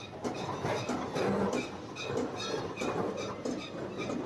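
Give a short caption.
Silage baler machine running, its inclined conveyor belt and chain drive clattering unevenly, with a faint high squeak repeating throughout.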